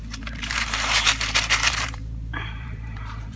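Small plastic zip-lock bags of beads crinkling and rustling as they are tipped out of a black mesh drawstring bag, densest for about a second and a half from about half a second in, followed by a brief tap about two and a half seconds in.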